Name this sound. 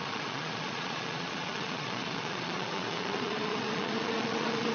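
car engine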